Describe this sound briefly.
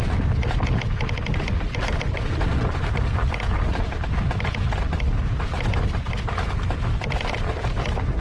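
Wind buffeting the microphone with a loud, steady low rumble while riding an electric unicycle down a rough dirt trail. Frequent clicks and rattles from the ride over ruts and stones run through it.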